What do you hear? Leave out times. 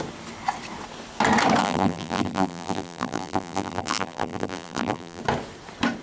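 Irregular clicks, knocks and scraping as a 3.5-inch floppy emulator drive and its plastic mounting rails are handled and slid into a PC's metal drive bay.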